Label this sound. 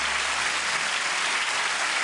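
applause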